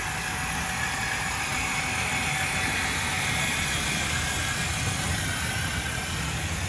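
LEGO 1:48-scale model of the Union Pacific 8080 locomotive running on plastic LEGO track: its electric train motors whir steadily while the wheels rumble over the track.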